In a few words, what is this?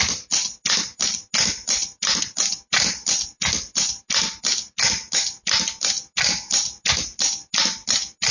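relay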